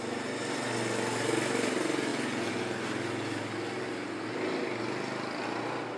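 A motor vehicle's engine running close by, swelling during the first couple of seconds and then slowly easing off, as if it is passing.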